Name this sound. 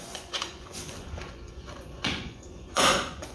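plastic cover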